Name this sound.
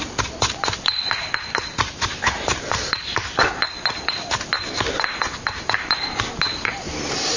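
mortar and pestle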